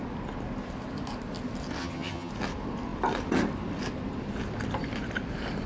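Metal fork picking salad from a plate: faint small clicks and scrapes, with two sharper knocks close together a little over two and a half seconds in.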